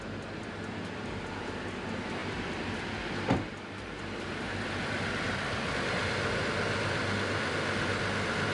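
ARB twin onboard air compressor running steadily while it fills four truck tires at once through a manifold, getting slowly louder as it works. There is one knock about three seconds in, and near the end a louder whine with a clear pitch sets in.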